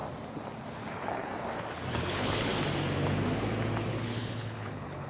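Road traffic: a vehicle driving past close by, its low engine hum and tyre rush swelling to a peak about halfway through and fading again.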